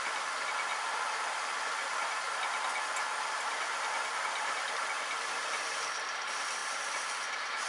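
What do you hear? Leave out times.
Homemade metal-turning lathe running steadily under power, the chuck spinning a metal shaft while the cutter takes a pass along it, with a steady machine whine and cutting hiss.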